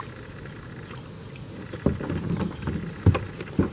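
Several dull knocks and bumps on a plastic kayak while a small bullhead catfish on the line is reeled in. The knocks start about two seconds in, and the loudest comes a little after three seconds.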